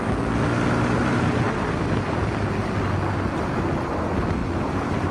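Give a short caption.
Freshly rebuilt WR 450 dirt bike's single-cylinder four-stroke engine being ridden, revving up and easing off several times as it accelerates, with steady wind rush on the microphone.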